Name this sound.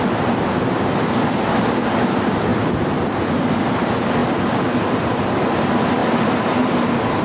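train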